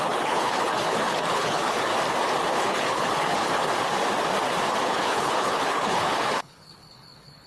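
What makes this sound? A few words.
river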